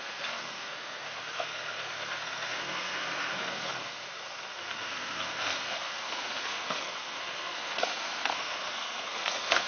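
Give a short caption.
Off-road 4x4 engines running at low speed as the vehicles crawl through a shallow stream, with water splashing and sloshing around the tyres.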